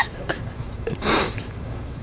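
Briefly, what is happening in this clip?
Chihuahua chewing a leaf bug.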